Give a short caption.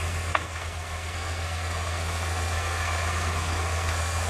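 Crawler bulldozer's diesel engine working under load while pushing soil, a loud steady low drone.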